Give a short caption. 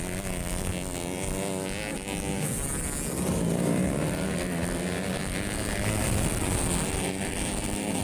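Several modified underbone-class grasstrack motorcycles racing on a dirt track, their engines revving, the pitch rising and falling as the riders accelerate and back off.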